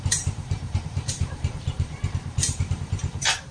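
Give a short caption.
Brush cutter's small engine running with a fast-pulsing drone and sharp clicks.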